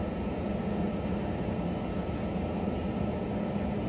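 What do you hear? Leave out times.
Steady background drone: an even hiss with a low hum and a faint thin high tone running through it, with no distinct events.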